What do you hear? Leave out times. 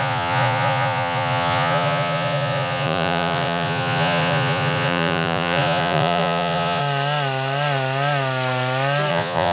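Chainsaw cutting through a durian log, its engine at high revs with the pitch wavering as the chain loads and frees in the wood.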